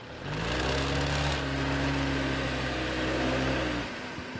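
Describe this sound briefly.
2017 Jeep Renegade Trailhawk's four-cylinder engine revving up and down in about five bursts as it pushes through deep snow, with a steady lower drone between the bursts.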